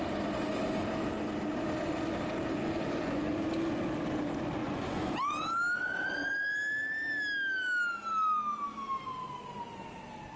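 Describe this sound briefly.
Fire engine sirens.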